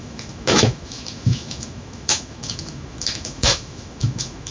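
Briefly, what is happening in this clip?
Plastic wrapping on a large spool of gold metallic embroidery thread being handled and picked at to free the thread's end: short spells of rustling with scattered sharp clicks and quiet gaps between.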